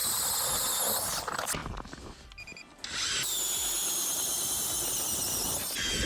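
A battery-powered StrikeMaster ice auger drills through lake ice: a high electric motor whine with the bit grinding the ice. It stops for about a second about one and a half seconds in, then spins up again, and eases off briefly near the end.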